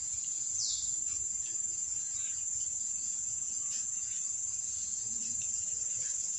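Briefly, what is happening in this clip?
Insects trilling in a steady high-pitched drone.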